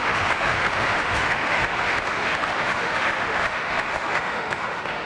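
Audience applauding, many hands clapping, slowly dying down near the end.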